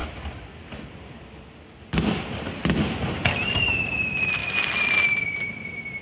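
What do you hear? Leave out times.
Aerial firework shells bursting.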